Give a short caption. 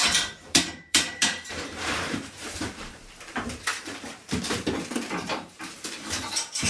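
Irregular metallic clanks and knocks as steel Acrow props and hand tools are handled and struck around a steel beam.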